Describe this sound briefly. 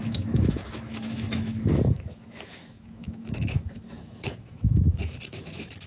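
Hobby knife blade scraping dried wood glue off a metal fret-pressing caul in short, irregular strokes, with a few dull knocks from handling. The glue is stuck on firmly.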